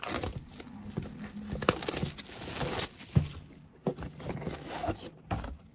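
Plastic shrink-wrap crinkling and tearing as it is cut and peeled off a cardboard trading-card box, with light knocks and clicks as the box is turned in the hands.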